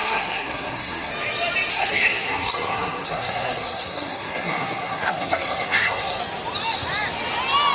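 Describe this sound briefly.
Basketball game sounds on a hardwood court: the ball bouncing as it is dribbled, with many short squeaks of players' sneakers, under voices of players and spectators.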